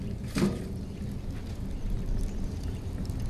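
Wood fire burning in a small stainless-steel camp wood stove with its door open: a steady rush of flames with light scattered crackling as the newly lit kindling catches. One short, sharper sound about half a second in.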